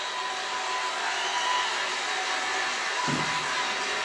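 A convention crowd applauding and cheering, a steady wash of noise heard through the room's speakers from the played news clip, with a brief low thump near the end.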